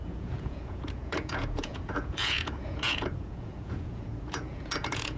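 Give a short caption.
Hand socket ratchet on an extension clicking in short, irregular bursts as the nuts holding a freewheeling hub body to a wheel hub are run down and snugged up by hand.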